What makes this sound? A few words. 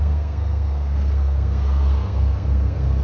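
train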